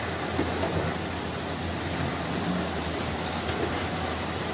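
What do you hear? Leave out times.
Steady rushing of a fast-flowing flood river, an even wash of water noise with no breaks.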